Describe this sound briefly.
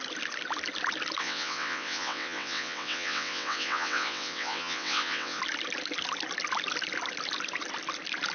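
River stream flowing steadily, with a dense patter of small splashes and gurgles.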